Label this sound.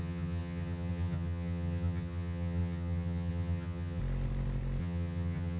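scooter engine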